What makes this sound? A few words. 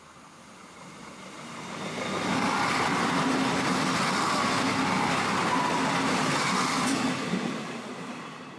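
train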